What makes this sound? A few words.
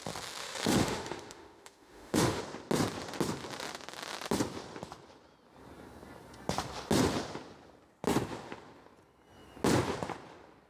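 fireworks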